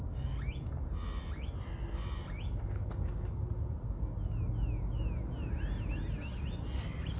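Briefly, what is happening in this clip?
Small birds calling.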